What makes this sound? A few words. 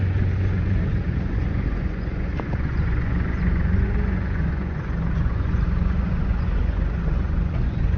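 diesel engine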